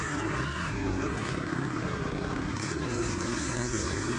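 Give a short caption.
Dirt bike engine being ridden hard, its pitch rising and falling over and over with the throttle.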